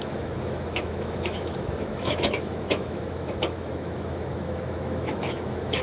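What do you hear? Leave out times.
Hyundai crawler excavator's diesel engine running steadily under working load, with scattered sharp cracks and knocks as it clears brush and stumps.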